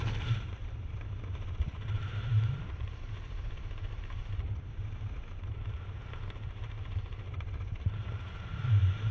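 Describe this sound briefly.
Air rushing and buffeting over a head-mounted camera's microphone during wingsuit flight.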